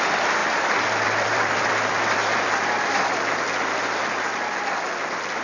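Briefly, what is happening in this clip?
Studio audience applauding loudly and steadily.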